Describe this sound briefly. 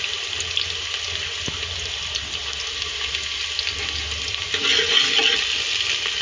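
Chopped onion and garlic sizzling in hot oil in an aluminium pressure cooker, stirred now and then with a steel ladle as they fry to a light brown.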